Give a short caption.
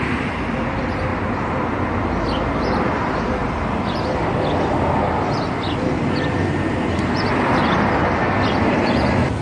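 Outdoor traffic noise swelling and fading as cars pass, with faint bird chirps.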